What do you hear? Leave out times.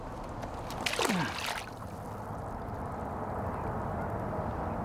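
Lake water sloshing and trickling around a musky held by the tail at the surface beside the boat while it is revived for release.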